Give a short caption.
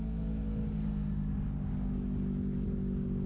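Kawasaki Vulcan S 649cc parallel-twin engine running through a Delkevic 550mm slash full exhaust, heard from the rider's seat under way.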